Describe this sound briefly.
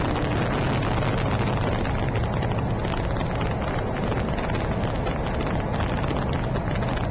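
Car engine and road noise heard from inside the cabin while the car is driven round a race circuit, loud and steady throughout, and distorted because the microphone was set too sensitive.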